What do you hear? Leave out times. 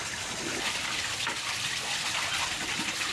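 Steady rushing noise like running water.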